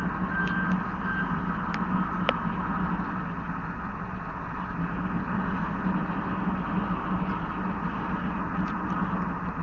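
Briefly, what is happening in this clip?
Diesel engine of an asphalt paver running steadily.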